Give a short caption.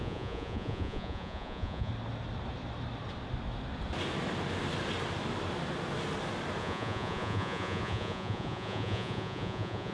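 Loud, steady rumble of a large vehicle or heavy traffic running.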